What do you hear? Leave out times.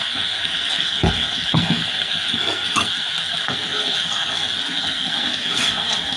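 Duck meat curry simmering in an iron kadai: a steady sizzling hiss with a few sharp pops of bursting bubbles.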